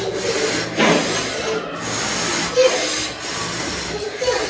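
A person eating rice and chicken curry by hand: close chewing and mouth sounds, with fingers mixing rice on a steel plate. A sharper sound stands out about a second in.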